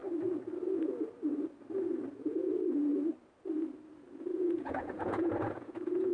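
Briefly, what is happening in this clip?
Domestic racing pigeons cooing: a run of low, warbling coos in repeated phrases.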